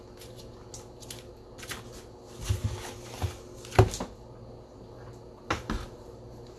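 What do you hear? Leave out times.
Scattered light clicks, taps and rustles of handling.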